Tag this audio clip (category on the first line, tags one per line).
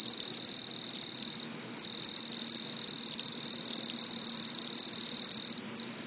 Soundscapes > Nature
Field-recording
Insects
Drowsy
Night